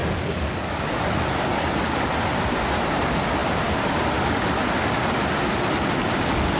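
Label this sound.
creek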